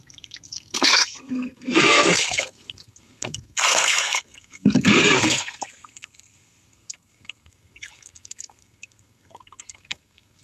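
Sea water splashing and sloshing in four short bursts over the first six seconds, then only faint ticks.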